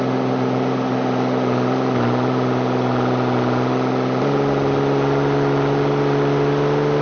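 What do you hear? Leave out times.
Diesel engine of a John Deere 1710 forwarder running steadily at low revs, its pitch wavering slightly as it works.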